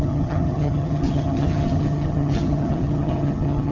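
Market-Frankford Line subway car running on the rails, heard from inside the car: a steady low rumble with a steady mid-pitched hum over it and a few faint short clicks.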